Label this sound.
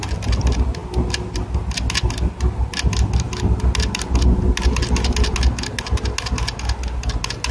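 hamster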